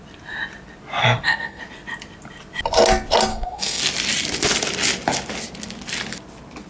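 Thin plastic grocery bag rustling and crinkling as hands pull at its knotted handles to open it. It starts about two and a half seconds in with a couple of sharp crackles, goes into a dense crinkle, and dies away near the end.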